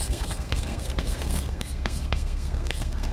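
Chalk writing on a blackboard: a run of faint, irregular taps and scratches as letters are chalked up.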